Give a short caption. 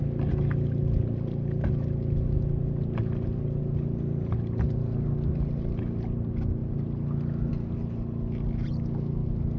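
Boat motor running steadily at one pitch, with faint scattered clicks and knocks.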